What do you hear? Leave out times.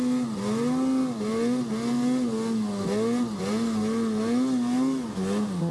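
Arctic Cat Alpha One snowmobile's two-stroke engine revving up and down again and again as the throttle is worked through deep powder.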